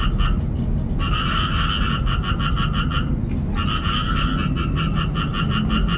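A frog calling in trains of rapid pulses, about seven a second, each train lasting a couple of seconds with short pauses between.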